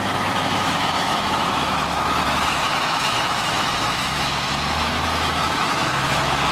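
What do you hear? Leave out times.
Heavy diesel engines of a Claas Jaguar forage harvester and a tractor running steadily under load while chopping maize.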